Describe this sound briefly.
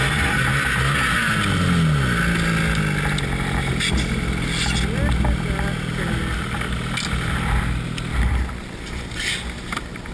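A snowmobile engine idling.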